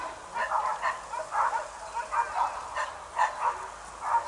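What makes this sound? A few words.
dog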